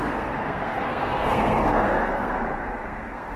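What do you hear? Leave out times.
Road traffic at a street crossing: three cars pass close by one after another, each a swell of tyre and engine noise that rises and fades. A short sharp knock follows shortly after the last one.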